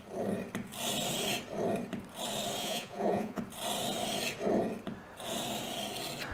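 Plane iron in a roller honing guide scraping over 100-micron abrasive sharpening film lubricated with honing oil, at the coarse stage of sharpening the bevel. The strokes repeat steadily about once a second, each a short rasping scrape.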